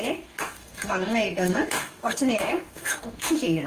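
A metal spatula scraping and knocking against a metal kadai while stirring a thick paste, with three sharp clinks about a second and a half apart.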